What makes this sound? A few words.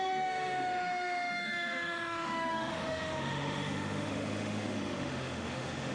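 siren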